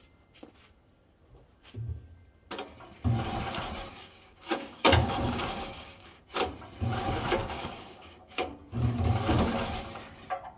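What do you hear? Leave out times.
A few faint clicks.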